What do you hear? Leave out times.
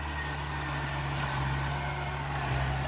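Tracked rice combine harvester's diesel engine running steadily under load, its low note swelling and easing slightly as the machine works through deep mud.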